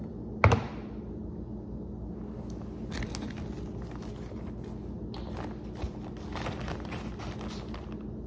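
One sharp knock on the counter less than a second in, then a zip-top plastic bag crinkling and rustling in short spells as it is picked up and opened.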